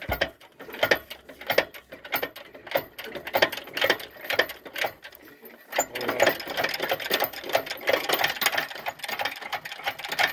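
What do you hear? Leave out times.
Homemade crane's hand-pumped hydraulic cylinder being worked to raise a load.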